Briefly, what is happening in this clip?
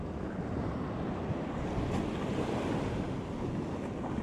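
Small surf breaking and washing up a sandy beach in swells, with wind buffeting the microphone.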